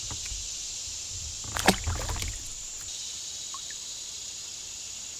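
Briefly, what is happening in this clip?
Small movements in a plastic kayak.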